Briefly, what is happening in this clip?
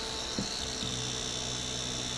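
Brushless DC computer fan running with a faint steady hum and whine.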